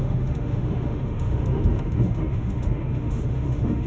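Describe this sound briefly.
Semi truck's diesel engine running, heard from inside the cab.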